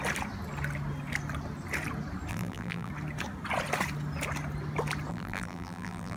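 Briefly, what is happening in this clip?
Dog wading in a shallow stream, its legs splashing and sloshing through the water in irregular bursts, with birds chirping at times.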